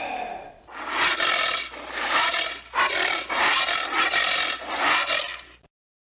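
Giant anteater vocalising: the tail of a pitched call falling in pitch, then about five noisy, breathy huffs roughly one a second, cutting off abruptly near the end.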